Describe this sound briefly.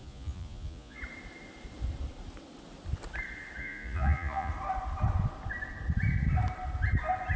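Deer-hunting dogs baying over and over as they run a deer's track, each bay starting sharply and sliding slightly down.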